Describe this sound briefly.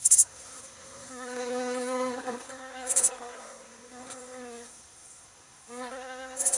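A fly buzzing close to the microphone, its pitch wavering as it moves.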